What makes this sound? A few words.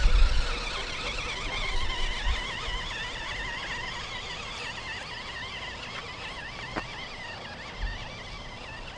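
RC car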